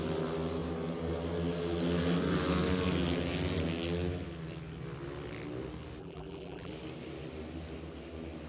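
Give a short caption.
Speedway bikes' 500cc single-cylinder methanol engines racing round the track at full throttle.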